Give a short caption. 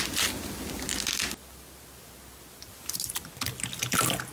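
Hands squeezing and pressing slime, mostly a bowl of clear blue slime.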